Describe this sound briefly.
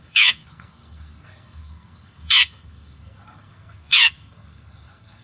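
Long-tailed shrike calling.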